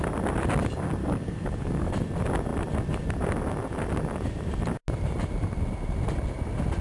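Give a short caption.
Passenger train running, heard from on board: a steady rumble of wheels on the rails with many short clicks and wind noise on the microphone.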